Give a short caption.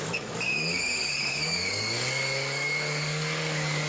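Off-road 4x4 engine revving up and down.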